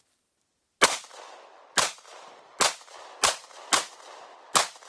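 A pistol fired seven times in quick succession, the first shot about a second in, with shots irregularly spaced half a second to a second apart and each followed by a short echoing tail.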